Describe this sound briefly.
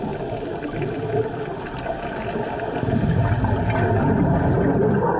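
Scuba diver breathing through a regulator, heard underwater.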